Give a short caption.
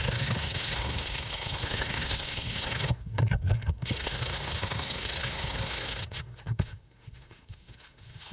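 Diamond sharpening stone scraping along the edge of a chef's knife on a guided-rod sharpener.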